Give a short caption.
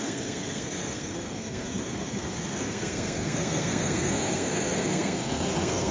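Snow Peak GigaPower canister stove burning with a steady hissing roar.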